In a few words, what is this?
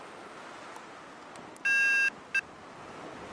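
variometer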